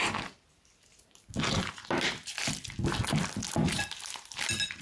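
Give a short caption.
Hands squeezing and kneading slime mixed with kinetic sand.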